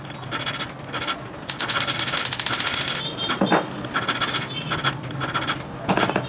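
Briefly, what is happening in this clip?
Jeweler's bench work on a small 18k gold ring: metal scraping and clicking.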